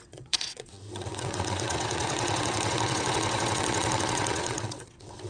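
Domestic electric sewing machine stitching a seam through layers of cotton and oil cloth. It starts and stops briefly near the start, runs steadily for about four seconds, stops, and runs again in a short burst near the end.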